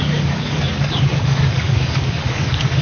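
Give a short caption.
Birds chirping faintly: many short, high chirps that fall in pitch, repeating over a low steady hum.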